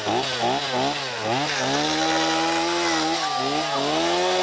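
Two-stroke gas chainsaw revved in quick throttle blips, then held at high revs as it cuts into a wooden skateboard deck, its pitch sagging briefly under load before picking up again.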